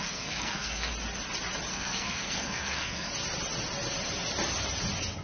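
Kitchen tap running in a steady rush while hands are washed under it; the water is shut off suddenly about four and a half seconds in.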